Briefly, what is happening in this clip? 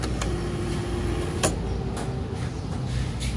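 Cassette deck of a National RX-CW50 radio-cassette player fast-winding a tape.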